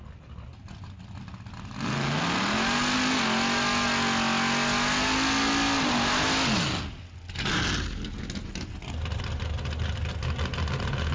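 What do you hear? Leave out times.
Drag race cars launching and accelerating hard down the strip, their engines revving and rising in pitch.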